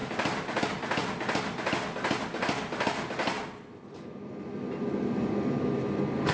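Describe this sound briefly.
Power hammer pounding a hot sword blade in a rapid string of blows.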